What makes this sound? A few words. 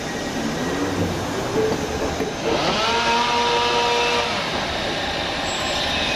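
subway train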